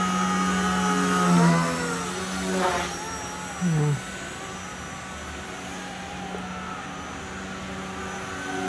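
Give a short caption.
Blade mCPX BL micro collective-pitch RC helicopter in flight: the steady whine of its brushless motor and spinning rotors, its pitch wavering as it is flown.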